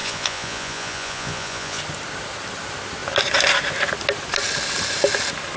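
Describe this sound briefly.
Firewood burning in a masonry stove's firebox.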